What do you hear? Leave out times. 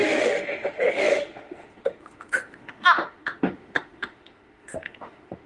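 A man's loud, raspy yelling.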